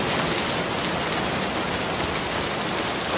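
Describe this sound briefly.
Steady rain falling on a window, an even hiss with no thunder.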